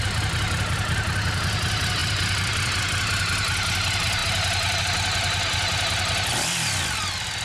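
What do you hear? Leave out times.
Ducati GT1000's air-cooled L-twin running on its stock exhaust, idling steadily.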